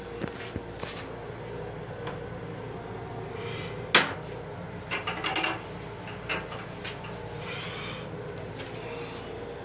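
Toilet paper pulled and torn from a wall dispenser, with rustling and clicks and one sharp click about four seconds in. Under it runs the steady hum and rumble of an M7 electric railcar.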